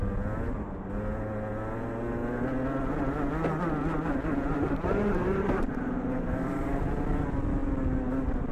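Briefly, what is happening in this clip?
Rotax Mini Max kart's 125cc two-stroke single-cylinder engine at racing speed, heard on board. Its pitch climbs on the straights and drops back several times when braking for corners.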